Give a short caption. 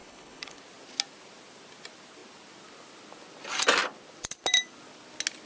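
Aluminum Army-mast sections clinking and knocking as they are slid into and set in a tripod base. The clicks are scattered.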